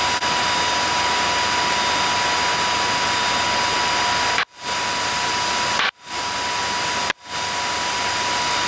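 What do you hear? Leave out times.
Steady, loud cabin noise of a single-engine propeller airplane in cruise: an even engine-and-propeller hiss with no change in pitch.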